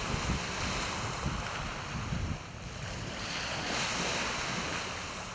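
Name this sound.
waves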